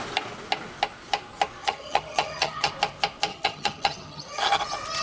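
Kitchen knife slicing a banana into rounds on a plastic cutting board: a quick run of sharp taps, about four a second, as the blade hits the board with each cut, stopping about four seconds in.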